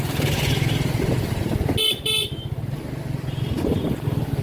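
Street traffic: a vehicle horn beeps twice in quick succession about two seconds in, over a steady low rumble of motor traffic.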